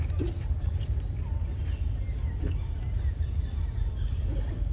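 Forest ambience: a steady high-pitched insect drone over a low steady rumble, with a short chirp rising in pitch repeated about every three-quarters of a second.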